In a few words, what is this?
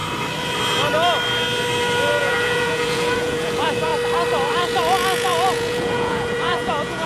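vehicle horn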